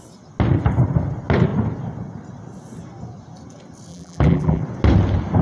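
Aerial fireworks shells bursting: four loud booms, two about half a second in and two near the end, each trailing off in a rumbling echo.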